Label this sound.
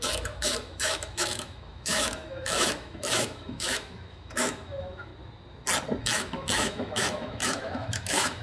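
ratchet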